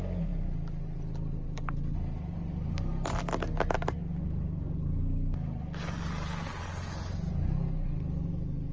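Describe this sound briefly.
A car tyre slowly rolls over and crushes objects, over a steady low rumble.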